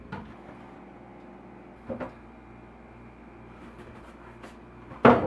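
Kitchen cupboard handling: a soft click, a knock about two seconds in, and a sharp, loud thump near the end as a cereal box is taken from a wooden wall cabinet.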